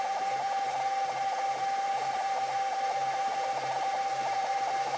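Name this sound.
lathe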